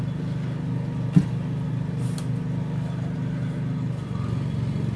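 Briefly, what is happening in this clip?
Lawn mower engine running steadily.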